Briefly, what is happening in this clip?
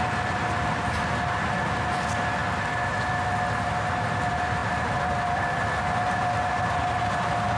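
Vehicle road noise, a steady rumble and hiss.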